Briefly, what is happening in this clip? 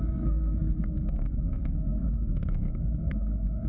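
Steady loud wind rush and rumble on a bike-mounted GoPro Hero 3's microphone during a fast downhill run on tarmac.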